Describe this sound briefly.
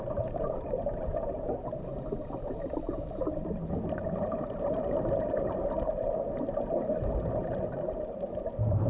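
Muffled underwater water sound: a continuous low rumbling and gurgling.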